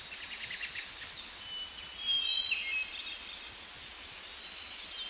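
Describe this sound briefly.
Nature ambience.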